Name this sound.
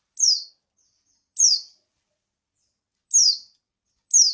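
white-eye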